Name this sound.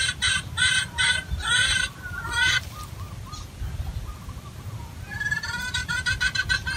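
chicken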